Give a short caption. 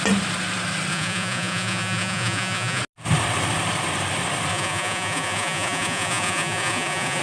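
Chicken pieces with onion, tomato and garlic sizzling in oil in a pan, with a spatula knocking and scraping against the pan at irregular intervals as the food is stirred.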